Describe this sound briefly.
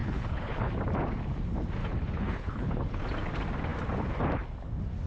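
Wind rushing over the helmet camera's microphone, with mountain bike tyres rolling over dirt singletrack on a fast descent.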